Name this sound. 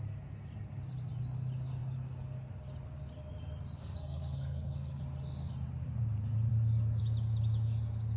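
bird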